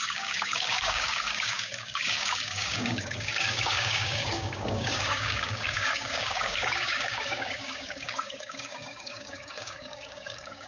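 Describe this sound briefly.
Kitchen foley.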